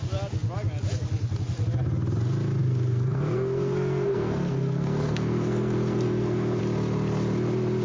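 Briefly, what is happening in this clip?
Polaris RZR XP 1000's parallel-twin engine running under load as the crashed car is driven off on its broken rear-right suspension.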